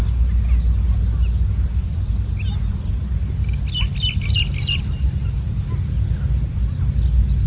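Small birds chirping now and then, with a quick run of chirps about halfway through, over a steady low rumble.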